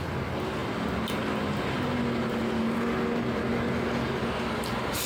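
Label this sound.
background noise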